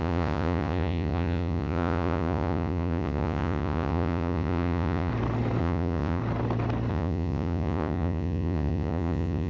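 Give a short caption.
A boat's engine running steadily at constant speed: a loud, even low hum that holds one pitch throughout, over a rushing hiss.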